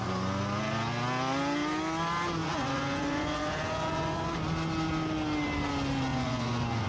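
Race motorcycle engine heard from onboard, pulling hard with rising revs, a quick drop in pitch about two and a half seconds in as it shifts up, climbing again, then revs falling off slowly as the rider rolls off for a corner. Steady wind rush underneath.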